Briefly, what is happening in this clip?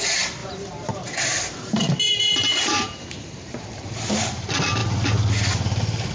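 Stainless-steel mugs, a ladle and lids clinking while juice is poured and splashed between mugs.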